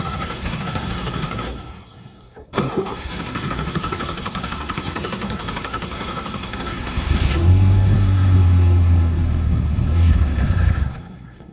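Squarebody Chevy K10 pickup's inline-six engine on a one-barrel carburetor catching and running, fading out after a couple of seconds and catching again, then given gas and running much louder for about four seconds before dying away near the end. It stalls whenever given gas, which the owner puts down to a shot accelerator pump and a carburetor out of whack.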